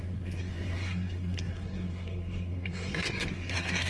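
Paper fast-food sandwich wrapper crinkling as it is handled and opened, starting with a sharp click about three seconds in, over a low steady hum.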